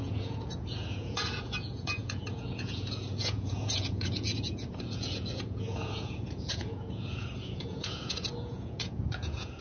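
Thin metal plates of a small flat-pack fire pit clicking, clinking and scraping against each other as their slots are fitted together by hand, in scattered light taps.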